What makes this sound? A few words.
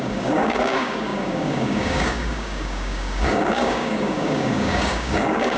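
car exhaust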